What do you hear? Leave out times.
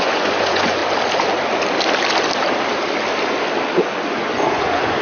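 Small creek running steadily over a shallow riffle, with a few short splashes and knocks as a brown trout is played and scooped into a landing net.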